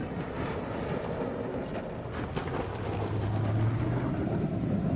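Off-road SUVs driving through shallow river water: engines running under a steady wash of splashing and rushing water, with one engine's low note standing out for about a second past the middle.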